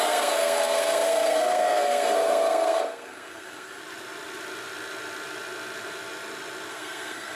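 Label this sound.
wood lathe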